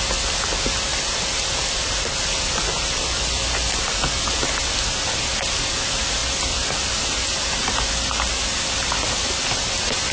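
Steady hiss with a faint steady hum and scattered sharp clicks, the loudest two near the end, which the uploaders claim are sounds of people in a tunnel about 20 m underground.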